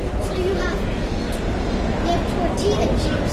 Subway, passing, brake squeaks, annoucements, NYC (June 2012)
Passing subway, NYC. Sony M10. 2012.